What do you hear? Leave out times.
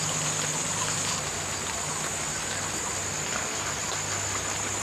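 Insects droning steadily at a high pitch.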